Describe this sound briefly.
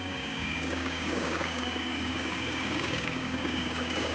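Electric hand mixer running, its beaters whipping eggs and sugar in a glass bowl.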